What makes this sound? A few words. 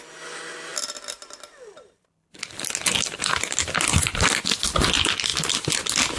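hand mixer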